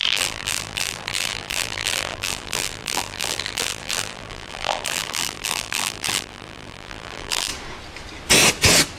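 Aerosol spray-paint can hissing in many short bursts, about four a second at first, then in shorter groups after a pause partway through.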